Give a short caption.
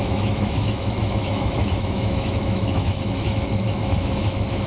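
Inside the cab of a Czech class 754 diesel locomotive under way: the diesel engine runs with a steady low drone under the noise of the wheels on the track.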